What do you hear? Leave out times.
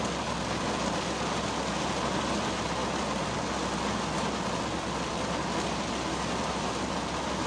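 Heavy rain falling on the body and windshield of a 2010 Kia Cerato, heard from inside the cabin as a steady, even hiss.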